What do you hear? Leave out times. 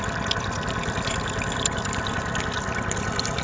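Steady running water with a faint, even motor hum beneath it, and scattered small ticks and splashes from the shallow water.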